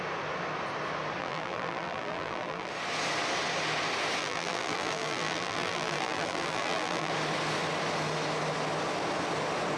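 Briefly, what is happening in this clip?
Jet airliner engines running on the ground: a steady rushing hiss with a whine.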